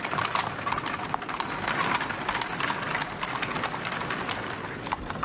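Hooves of a cab horse clip-clopping in a steady, irregular patter, a horse-drawn cab on the move.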